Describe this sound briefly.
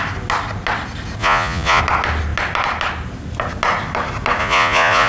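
Chalk writing on a chalkboard.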